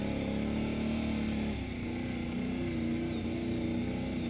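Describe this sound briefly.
Can-Am XMR 1000R ATV's V-twin engine running through deep mud and water, its note rising and falling with the throttle, with a few sharp knocks and clatter from the machine.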